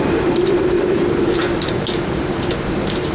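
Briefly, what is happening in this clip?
Computer keyboard keys clicking at an irregular pace, as when typing, over a steady hum from a running fan and air conditioner.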